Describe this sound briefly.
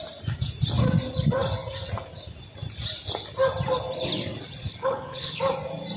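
Many birds chirping and calling in quick short notes.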